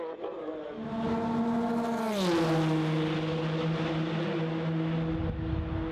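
Turbocharged race car passing at speed. Its engine note drops sharply in pitch about two and a half seconds in as it goes by, then holds a lower steady tone. A low rumble takes over near the end.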